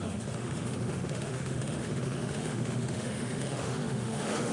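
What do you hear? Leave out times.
Modified 200cc Honda drag-race motorcycle engines.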